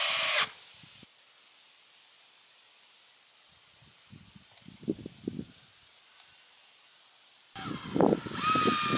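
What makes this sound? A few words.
cordless drill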